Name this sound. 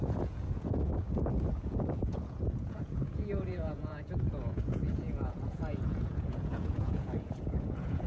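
wind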